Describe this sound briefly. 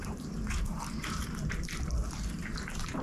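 Close-miked eating sounds: a man chewing rice and chicken curry with wet mouth clicks and smacks, while his fingers squish and mix the rice on the plate. Many small sharp clicks come irregularly.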